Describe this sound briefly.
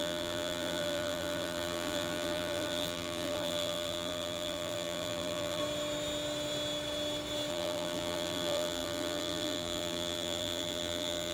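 Four-head CNC router's spindles running with a steady high whine while the bits cut into a wood panel.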